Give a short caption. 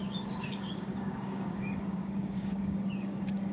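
A steady low hum runs throughout. Over it, small birds twitter with many short, quick chirps.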